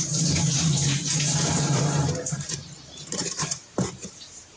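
Preethi mixer grinder grinding sautéed herbs and black peppercorns into a paste. It hums steadily, then fades out over about two and a half seconds, followed by a few light clicks.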